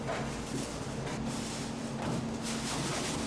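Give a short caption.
Restaurant background.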